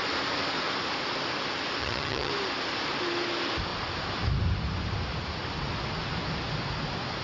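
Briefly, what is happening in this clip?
Heavy rain falling steadily, a dense hiss of rain on trees and ground.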